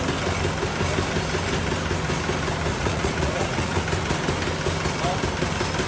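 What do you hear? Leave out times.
Engine of a truck-mounted borehole drilling rig running steadily at a constant speed, a dense, even machine drone with a fast pulse, while the rig brings water up out of the borehole.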